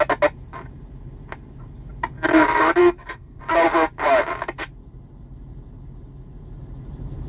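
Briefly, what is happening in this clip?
Muffled, garbled voice coming over a CB radio's speaker in short broken bursts, sent through a worn-out old Cobra hand microphone, over a steady hum of truck and radio background noise.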